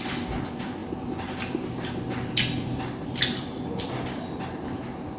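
A few faint, sharp clicks spread over several seconds from handling and eating snake fruit (salak), over a low steady hum.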